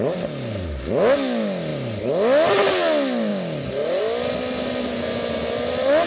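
Honda CB650F inline-four engine revved through an aftermarket Claw Racing carbon silencer on the stock header with no dB killer fitted. A series of throttle blips rises and falls, the highest about three seconds in, then the revs are held steady for a second or two before one last quick blip near the end.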